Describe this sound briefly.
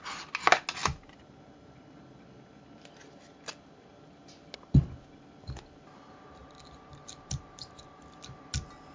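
Cream cheese being mashed and stirred with a silicone-coated wire whisk in a glass Pyrex measuring jug: irregular soft, squishy clicks and taps of the whisk working the cheese against the glass.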